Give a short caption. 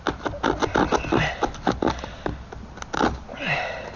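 Small saw on a bushcraft knife rasping back and forth through a wooden bow-drill fireboard, cutting the ember notch.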